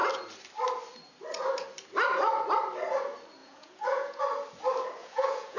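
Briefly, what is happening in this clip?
Several dogs yelping and barking in short, high-pitched calls that come in quick runs, some calls several in a row.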